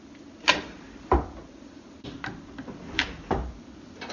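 Irwin Quick-Grip one-handed bar clamps being put on and squeezed tight against a wooden drawer front: a series of sharp ratchet clicks and knocks, roughly one a second, some with a dull thump as a jaw meets the drawer.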